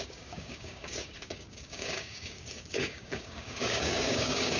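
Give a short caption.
A parcel being opened by hand: scattered rustles and knocks.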